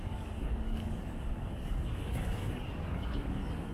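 Outdoor city ambience: a low, uneven rumble with no clear single source.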